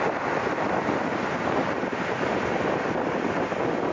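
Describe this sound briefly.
Stormy Black Sea surf breaking on a pebble beach: a continuous rushing wash of waves.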